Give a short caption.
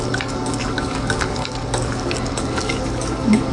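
Chopsticks stirring a thick batter of shredded potato and flour in a bowl: soft wet squelches and irregular light clicks. A steady low hum runs underneath.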